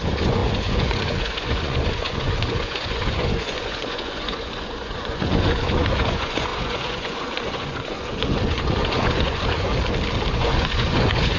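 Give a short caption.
Wind buffeting the action-camera microphone in uneven gusts over steady tyre rumble from riding along a sandy forest dirt track.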